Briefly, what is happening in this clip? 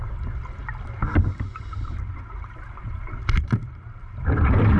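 Underwater recording of a speargun shot at a fish.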